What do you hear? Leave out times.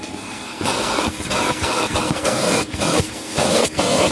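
Vacuum cleaner running with its suction turned down, its crevice tool sucking dust off a foam pre-motor filter.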